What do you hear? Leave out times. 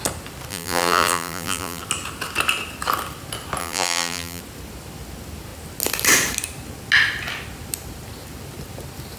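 Small plastic items handled with scattered clicks and crinkles.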